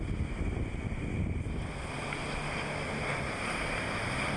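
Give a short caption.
Stand-up jet ski engine running at speed.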